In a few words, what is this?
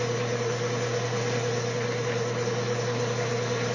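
lathe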